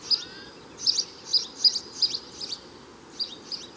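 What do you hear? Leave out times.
Swamp and jungle bird ambience: birds giving short high chirps, singly and in quick runs, over a low steady background hiss.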